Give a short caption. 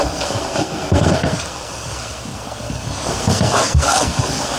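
Irregular knocks, thuds and rustles of someone moving about a small wooden cabin: footsteps on the floor and handling of the handheld camera.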